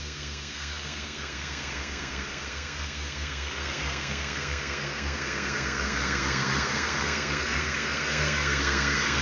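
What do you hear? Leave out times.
Large octocopter drone in flight: eight T-motor U8II 100kv motors spinning 28-inch carbon fibre propellers, a loud steady deep hum under a rushing of air that builds gradually.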